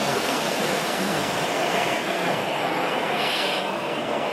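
Radio-controlled model trucks driving, with a steady mechanical running noise and a short hiss about three and a half seconds in.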